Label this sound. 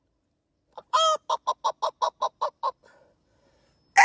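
rooster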